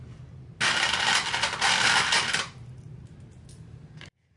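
A handful of sewing clips dropped into a small metal tin, a rattling clatter of many small hits about half a second in, lasting just under two seconds.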